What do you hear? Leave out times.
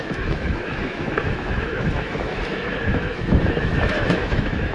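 Mountain bike rolling along a rough trail.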